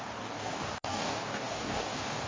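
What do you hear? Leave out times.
Water rushing and splashing along the hull of a motorboat under way, with a steady engine hum beneath and wind on the microphone.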